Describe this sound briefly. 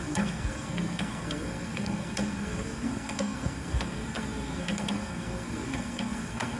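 Two open-end wrenches clicking against an AN hose fitting as it is tightened.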